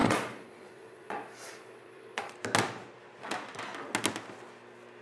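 A windscreen fillet tool working a chrome filler lock strip into a wet rubber windscreen seal. A short rubbing burst at the start is followed by a handful of sharp clicks spread over the next few seconds.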